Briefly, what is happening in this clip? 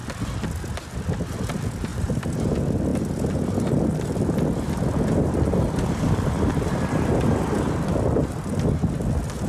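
Wind and road noise picked up on a camera filming from a moving bicycle: a rushing, fluttering noise.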